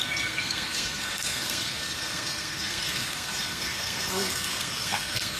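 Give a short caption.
Small birds chirping.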